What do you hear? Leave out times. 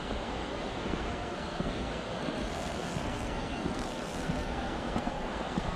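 Steady rushing noise of wind on the microphone mixed with flowing river water running high after rain, with a few faint ticks.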